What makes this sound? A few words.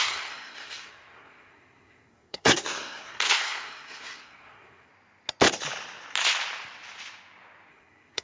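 rifle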